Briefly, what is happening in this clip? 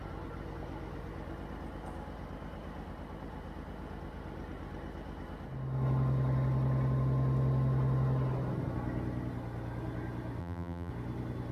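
Semi truck's diesel engine running.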